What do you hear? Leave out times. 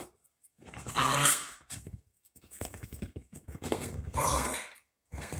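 Two dachshund puppies play-fighting, growling and scuffling in short bouts with brief pauses between them.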